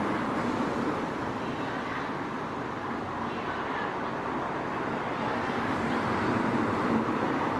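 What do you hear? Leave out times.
Street traffic: a van's engine running close by as it creeps forward, with cars passing behind it, over a steady murmur of crowd voices.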